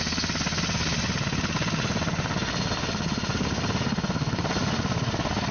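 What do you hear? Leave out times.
US Army UH-60 Black Hawk helicopter lifting off, its main rotor beating in a fast, loud chop.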